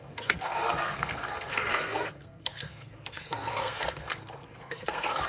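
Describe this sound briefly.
Food being stirred in a cooking pot.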